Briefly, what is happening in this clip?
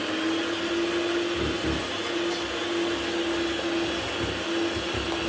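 Electric hand mixer running at a steady speed, its beaters creaming butter and icing sugar in a bowl: a steady motor whine with a fixed pitch, broken by irregular low thumps.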